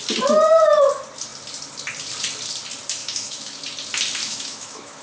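Shower water running and spraying onto wet hair, a steady hiss. About half a second in, a short high cry rises and falls over it.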